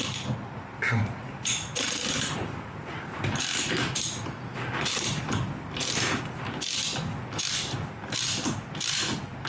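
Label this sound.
ratchet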